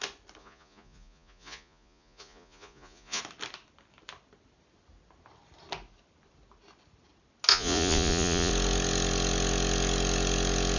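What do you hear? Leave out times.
Plastic vacuum bag crinkling and rustling as it is handled and laid across the sealing bar.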